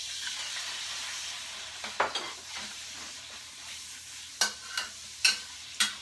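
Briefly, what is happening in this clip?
Pieces of Chinese cured pork (larou) frying in a hot wok.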